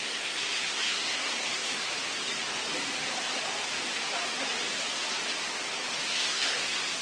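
Heavy rain pouring steadily onto wet paving, an even hiss.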